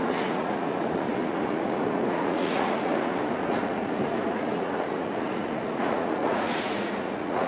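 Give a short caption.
R46 subway train pulling into the station: a steady rumble of steel wheels on the rails, broken by repeated sharp clatters as the cars roll past.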